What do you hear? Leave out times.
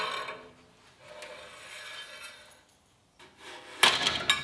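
The wheels of a Jet 14-inch band saw being spun and rocked by hand.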